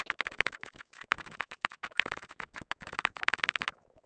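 Kitchen knife slicing tomatoes on a wooden cutting board: quick, sharp knocks of the blade striking the board, several a second, with a short pause near the end.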